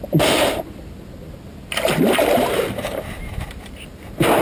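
Seawater splashing in three short bursts, about two seconds apart, as a hand plunges in to grab a hooked ballan wrasse at the surface.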